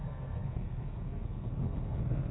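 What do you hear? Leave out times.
Steady wind rush on a bicycle-mounted camera's microphone while riding along a road.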